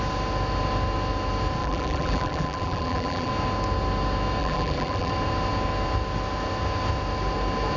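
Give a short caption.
Steady drone of ship engines with a few held tones above it, over a low rumble of wind and water.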